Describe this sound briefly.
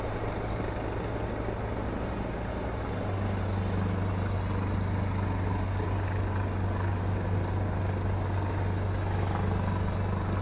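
The Rotax 912 engine and propeller of a Czech Sport Aircraft PS28 Cruiser light aircraft, heard from inside the cabin while taxiing. The engine runs steadily.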